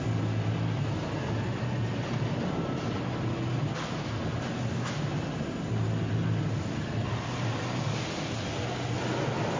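Steady loud mechanical drone of shop machinery, with a couple of sharp metal clanks about halfway through.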